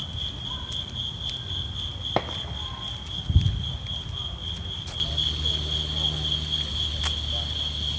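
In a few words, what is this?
insects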